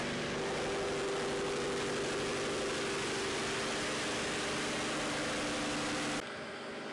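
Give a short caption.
Diesel generator engine running loud and steady in a ship's engine room, with a constant hum of several tones; it powers the electric propulsion motors in a diesel-electric setup.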